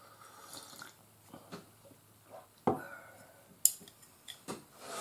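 Scattered light clicks and knocks of chopsticks and tableware being handled, the sharpest knock about two and a half seconds in, with a short rustle near the end.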